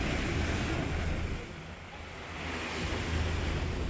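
Wind buffeting the microphone over the rush of a tour boat's churning wake, with a steady low rumble underneath; the rush eases briefly about two seconds in.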